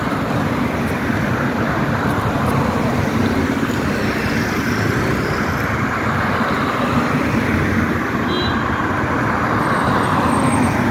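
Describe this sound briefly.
City road traffic.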